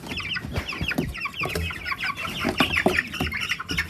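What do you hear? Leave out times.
A flock of three-week-old Cornish Cross broiler chicks peeping continuously, with wing flapping and scuffling in the bedding as they are caught by hand.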